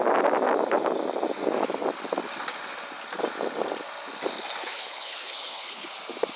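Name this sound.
wind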